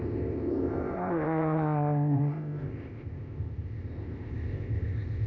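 A propeller aircraft flying past, its engine note loud and dropping steadily in pitch as it goes by, then fading to a quieter low engine hum about two and a half seconds in.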